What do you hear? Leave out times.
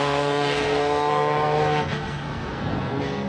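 Historic racing car engines under hard acceleration past the trackside. The engine notes climb through the gears, breaking briefly at each upshift, as several cars go by in turn.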